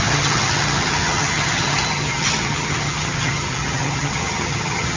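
WashWorld Razor touchless car wash running at the end of its rinse cycle: a steady whoosh of noise over a constant low hum.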